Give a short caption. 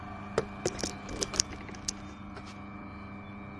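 Peugeot Outillage XXL pillar drill's electric motor running with a steady hum.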